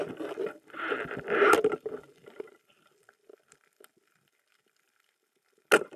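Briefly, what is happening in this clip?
Underwater sounds picked up through a camera housing: bursts of bubbling and scraping noise.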